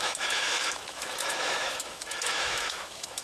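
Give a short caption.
Mountain bike rattling and clattering over a rocky dirt trail, with many small knocks from the bike as it bounces.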